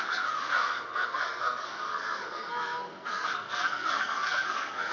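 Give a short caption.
A large flock of birds calling from the trees, many calls overlapping without a break into a dense, steady din.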